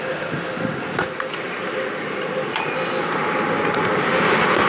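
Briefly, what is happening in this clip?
Road traffic passing close by on a highway.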